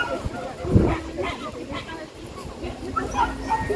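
A dog barking in short yips, loudest about a second in.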